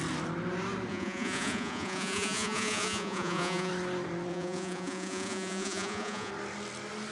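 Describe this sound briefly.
A car spinning donuts: the engine is held at high revs and the tires squeal and skid over a steady, held engine note.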